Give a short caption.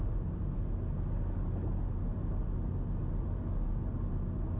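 BMW M5 Competition cruising at steady highway speed, heard from inside the cabin: a constant low engine drone under tyre and road noise.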